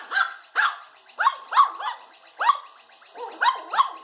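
Yorkshire terrier puppies play-barking, a quick series of short, high-pitched yaps with a brief pause about three seconds in.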